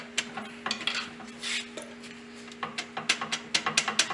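Metal clinking and scraping from the sheet-steel chip guard and cross feed screw of a Bridgeport milling machine being handled during disassembly. Scattered clicks and scrapes come first, then a quick run of sharp clicks, about six a second, through the second half.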